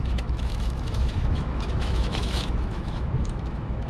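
Wind buffeting the microphone as a steady low rumble, under a run of crackling and crinkling from a foil-wrapped burrito being handled, with a louder rustle about halfway.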